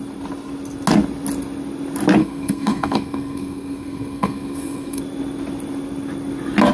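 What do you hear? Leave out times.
A few handling knocks and clicks as a large cylindrical LiFePO4 cell is held and turned on a wooden tabletop while meter probes are pressed to its terminals.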